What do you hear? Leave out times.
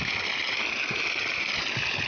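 Water gushing steadily from a borewell's outlet pipe and splashing into a muddy pool.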